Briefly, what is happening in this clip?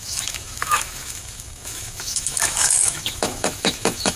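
Stick raking and scraping through wood ash and embers.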